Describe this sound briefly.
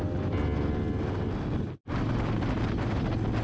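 Motorcycle engine running at speed under heavy wind noise on the microphone.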